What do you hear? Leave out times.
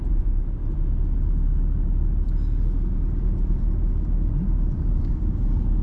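Steady low rumble of a car driving along a road: engine and tyre noise with no change in pace.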